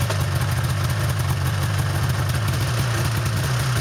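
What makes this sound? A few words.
snowmobile engine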